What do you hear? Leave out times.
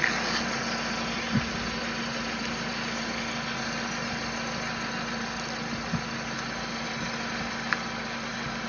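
A steady low engine hum, like a vehicle idling, with a few faint clicks and knocks.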